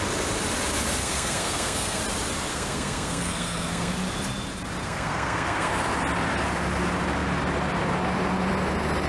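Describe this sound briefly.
Steady city road traffic noise of passing vehicles.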